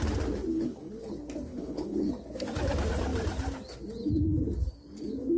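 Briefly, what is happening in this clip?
Domestic pigeons cooing in low, repeated phrases, with faint high peeps from squabs begging as they are fed. A few brief rustling noises break in.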